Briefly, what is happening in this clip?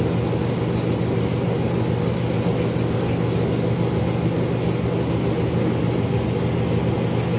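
Air conditioner running, a steady low hum that holds the same level throughout.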